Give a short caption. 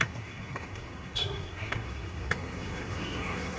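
Footsteps going down a staircase.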